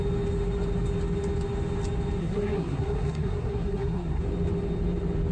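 Steady cabin noise inside an airliner on the ground: a low rumble with a constant mid-pitched hum running under it.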